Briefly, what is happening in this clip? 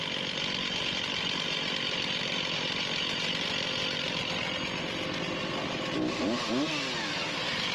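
Stihl chainsaw bucking Osage orange (hedge) firewood rounds, with steady engine noise before and between the cuts.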